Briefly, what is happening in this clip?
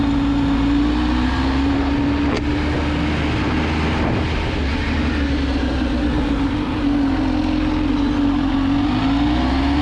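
Kawasaki Z H2's supercharged inline-four running at low revs as the bike moves off.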